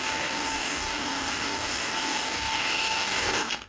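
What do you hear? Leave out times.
Power drill spinning a foam polishing pad against a plastic headlight lens: a steady motor whine with a slightly wavering pitch over the hiss of the pad rubbing.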